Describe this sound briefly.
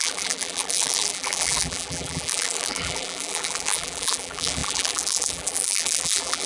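Blue tape being peeled and unwound off a taped-up wiring bundle, giving short crackling rips at irregular intervals.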